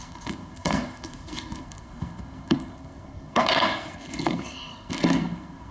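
A plastic tub and a frozen toy being handled on a table: several separate knocks and clatters, the loudest a little before three and a half seconds in.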